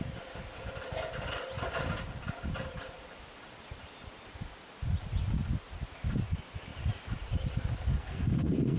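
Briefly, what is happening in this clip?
Wind gusting over the microphone in irregular low rumbles, with aspen leaves rustling.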